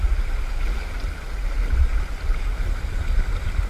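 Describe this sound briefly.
River current rushing steadily past the bank, with irregular low rumbling thumps underneath.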